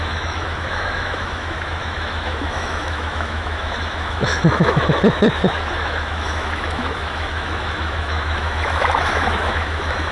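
River water flowing steadily, an even rushing, with a brief cluster of short louder sounds about four and a half seconds in.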